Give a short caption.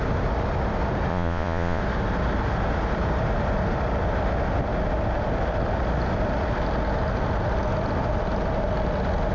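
Steady running noise of a road vehicle driving at an even speed, engine and tyre noise without a break.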